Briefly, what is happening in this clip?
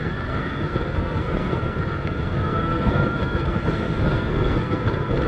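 Motorcycle engine running quietly.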